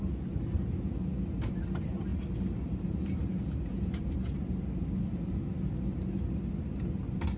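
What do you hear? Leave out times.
Steady low rumble of an airliner cabin on the ground, with a few faint ticks scattered through it.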